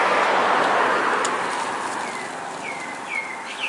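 A broad rushing noise swells and fades over the first two seconds. From about two seconds in, a small bird chirps repeatedly: short, downward-sliding chirps that come faster and busier near the end.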